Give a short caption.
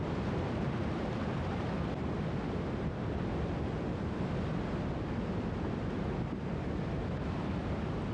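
Steady rushing of a large whitewater river rapid, water crashing over and around rocks.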